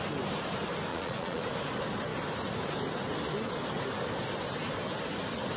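Muddy floodwater of a swollen river rushing over rocks: a steady, even wash of water noise.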